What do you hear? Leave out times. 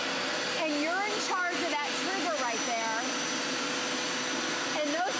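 Hoover Power Scrub Elite carpet cleaner running, its suction motor drawing through the hose and hand tool as it is worked over a carpeted stair. It makes a steady rushing noise with an even hum and a high whine, unchanging in level.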